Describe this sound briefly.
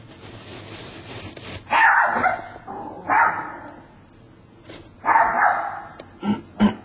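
A dog barking repeatedly.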